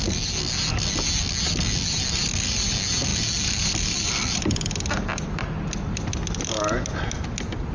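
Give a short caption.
Trolling reel drag clicking rapidly.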